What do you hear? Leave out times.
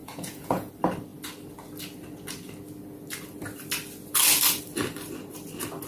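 Close-up eating sounds: chewing and a metal spoon clicking and scraping in a takeaway food box.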